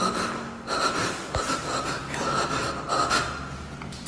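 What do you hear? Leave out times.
A man breathing close to the phone's microphone, in quick, uneven breaths.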